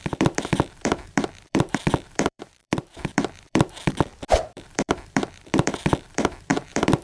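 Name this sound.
tapping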